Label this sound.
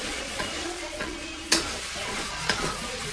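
stir-frying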